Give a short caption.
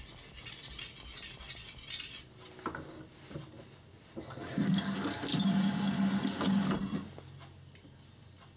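Yanagiba blade stroked back and forth on a small natural blue whetstone under light pressure, a fine steady rasping.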